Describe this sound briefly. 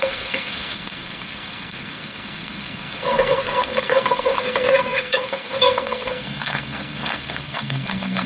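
Minced garlic and dried pepperoncino sizzling in olive oil and butter in a frying pan, stirred with metal chopsticks that clink and make the pan ring.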